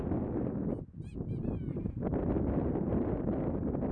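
Wind buffeting the microphone, a steady rough rush. It is broken about a second in by a brief, high-pitched, wavering call.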